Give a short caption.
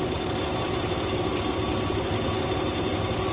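KiHa 120 diesel railcar standing at a station with its engine idling steadily, the train held while it waits to pass another train.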